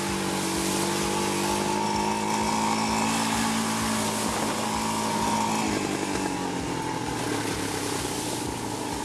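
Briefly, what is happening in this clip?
ATV (quad bike) engine running under way on a dirt trail, its pitch climbing and dropping several times as the throttle is opened and eased off, with rough rumble and hiss from the ride.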